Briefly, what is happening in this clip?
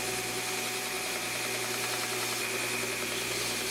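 Belt sander switched on.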